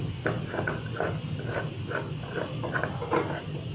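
Plastic screw lid being twisted shut on a jar, the threads giving a run of short, faint rasping scrapes, about two or three a second.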